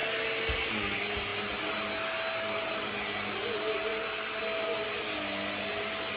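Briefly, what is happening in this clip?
Stick vacuum with a powered brush head running steadily over carpet, with a thin high whine held over the motor noise.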